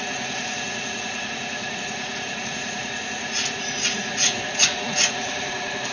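Steady hum of an idling arc-welding set. About three and a half to five seconds in come half a dozen sharp metallic taps on the fresh weld.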